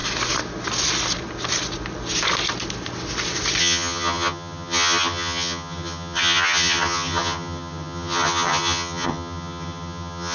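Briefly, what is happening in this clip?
Sheets of old vintage paper being handled and shuffled by hand: irregular rustling, crinkling and flapping of the stiff aged paper, with scattered sharp crackles as sheets are lifted and slid over one another.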